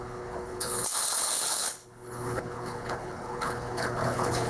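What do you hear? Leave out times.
Fronius TransSteel 2200 MIG welder, running .030-inch solid wire under C25 gas, welding a steel plate to a steel pipe.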